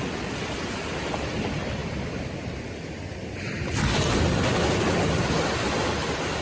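Small waves breaking and washing up on a sandy beach on a calm sea. About halfway through, one wave breaks with a sudden rush, the loudest moment, and its wash then slowly dies away.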